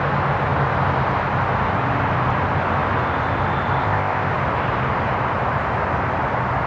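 Steady outdoor background noise: an even hiss with a low, constant hum underneath, unchanging throughout.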